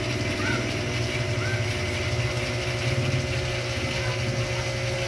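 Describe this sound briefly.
Aquarium pump humming steadily with a fine rattling buzz.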